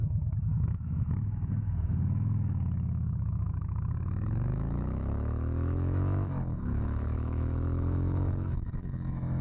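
Harley-Davidson Softail Slim's 103ci Twin Cam V-twin engine running under load on the road. Its pitch climbs for a few seconds, drops sharply about six and a half seconds in as it shifts up, then pulls again.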